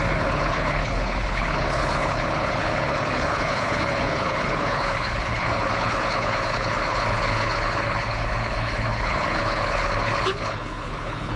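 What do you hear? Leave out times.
Farm tractor's diesel engine running hard while towing under heavy load, its pitch drifting slowly up and down.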